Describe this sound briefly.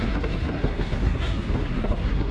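Freight ore train hauled by Alco RS-2 diesel locomotives rolling steadily, its wheels clicking over the rail joints.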